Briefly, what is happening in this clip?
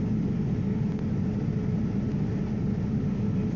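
Steady low drone of airliner cabin noise in flight.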